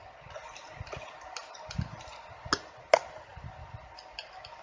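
Metal palette knife mixing oil paint on a glass palette: a string of irregular light clicks and scrapes, the sharpest just after three seconds in.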